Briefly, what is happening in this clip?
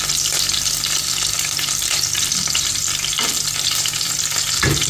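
Chicken back pieces sizzling in hot oil in a stainless steel frying pan.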